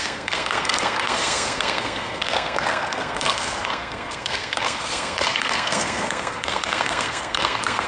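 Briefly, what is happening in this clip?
Ice hockey stick striking pucks on the ice, sharp clacks repeated many times at an irregular pace, over the hiss of skate blades scraping the ice.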